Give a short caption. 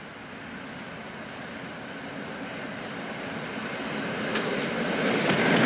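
PKP EN57 electric multiple unit approaching and passing close by, its wheels clattering over the rail joints.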